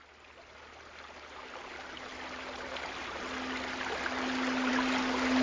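Rushing river water fading in from near silence. About one and a half seconds in, the single steady hum of a crystal singing bowl comes in; it wavers at first, then holds and grows louder.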